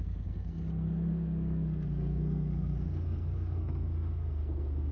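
Polaris RZR side-by-side's engine running steadily at low revs, heard from inside the cab, its pitch stepping slightly about two and a half seconds in.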